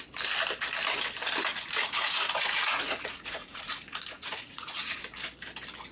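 Foil wrapper of a 2022 Topps Tier One trading-card pack crinkling and tearing as it is pulled open by hand. It is loudest in the first few seconds, then thins to scattered crackles.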